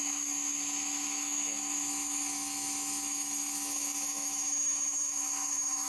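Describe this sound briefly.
Large electric radio-controlled model Lama helicopter running: a steady high electric-motor whine with the spinning rotor.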